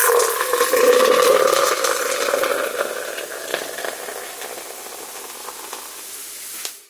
pouring bier
pouring a glas of beer
beer, glass, pouring